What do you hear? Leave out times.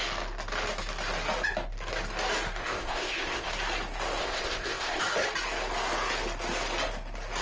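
Green latex modelling balloons rubbing against each other and against the hands as they are twisted and locked together into a figure.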